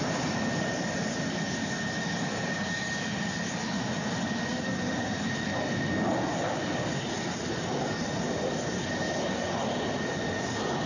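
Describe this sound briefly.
Jet engines of Navy fighters, an F-14 Tomcat and F/A-18 Hornets, running at taxi power: a loud, steady roar with a steady high whine over it.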